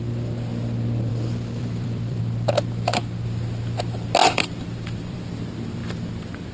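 A juvenile American robin pecking at the gravel close by: a few sharp clicks and taps of its beak, the loudest a quick pair about four seconds in, over a steady low hum.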